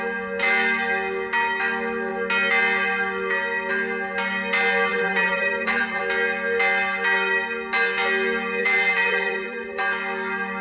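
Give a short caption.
Two swinging church bells ringing together in an unbroken stream of strikes, their hum sustaining between strokes: the ringing that calls people to a church service.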